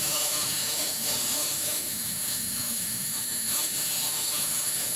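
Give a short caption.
Handheld fiber laser cleaner ablating rust off carbon steel.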